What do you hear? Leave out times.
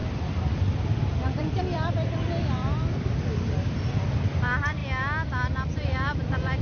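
Motor scooters crawling through a crowded street: a steady low engine drone.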